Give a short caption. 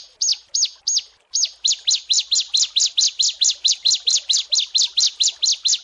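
Female bar-winged prinia (ciblek) calling: a few short phrases of quick falling chirps.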